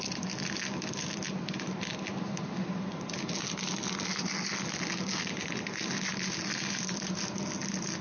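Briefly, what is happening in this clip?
Orange tabby kitten scuffling with a plush toy on carpet.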